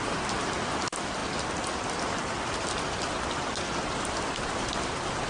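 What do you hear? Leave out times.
Steady rain sound: an even hiss with scattered light ticks of drops.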